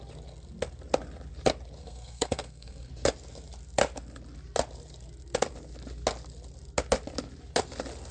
Sound effects > Objects / House appliances
Roller skates skating along with walking and rolling. In-line skates. Recorded at Goodwill at Richmond, VA.